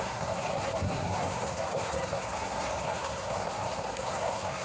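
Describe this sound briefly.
Steady rain falling in a thunderstorm.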